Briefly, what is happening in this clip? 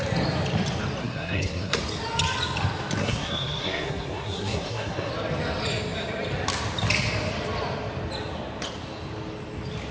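Badminton play in a large hall: sharp racket hits on the shuttlecock and players' footsteps on the wooden court, with voices in the background and echo from the hall.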